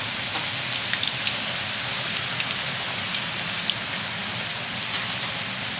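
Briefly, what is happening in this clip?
Corn tortilla pieces deep-frying in hot oil: a steady sizzling hiss full of small crackles and pops as they are stirred to brown evenly.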